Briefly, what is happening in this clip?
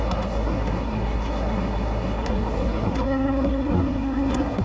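Diesel engine of compact construction equipment running steadily under work.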